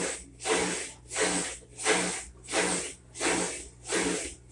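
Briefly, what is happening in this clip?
Whirlpool WTW4800XQ2 top-load washer agitating.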